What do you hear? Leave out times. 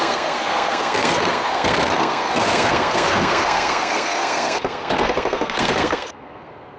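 Live-fire gunfire: long runs of rapid automatic bursts mixed with heavier single shots, including a tank's main gun firing.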